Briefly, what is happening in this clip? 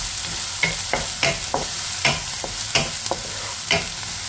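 Chopped red onion sizzling in hot oil in a nonstick wok, stirred with a wooden spatula that scrapes and taps the pan many times.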